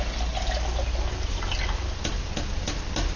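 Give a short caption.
Water poured from a bottle into a Snow Peak 900 titanium pot, a soft steady pour.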